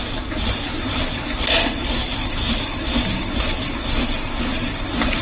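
Hand-cranked spiral potato cutter turning, its blade shaving a peeled potato on a skewer with a soft, repeated scraping. One sharp click about one and a half seconds in.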